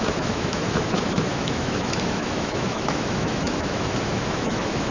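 A few light, sharp clicks of a small screwdriver working screws out of the plastic front of a Bluetooth speaker, over a steady hiss.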